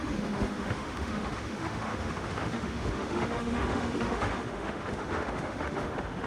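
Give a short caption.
Wind buffeting the microphone on a moving motorcycle, with steady engine and road rumble underneath.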